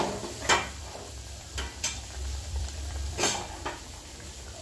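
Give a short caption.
Egg curry gravy simmering in a steel kadai, bubbling over a low steady hum.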